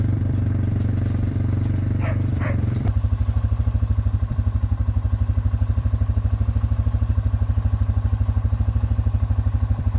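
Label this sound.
motorbike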